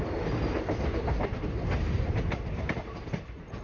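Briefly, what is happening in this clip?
Passenger express train running at speed, heard from inside a coach: a steady rumble with wheels clacking over the rail joints.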